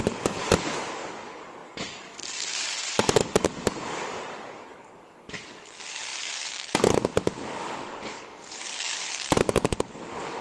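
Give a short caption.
Fireworks show.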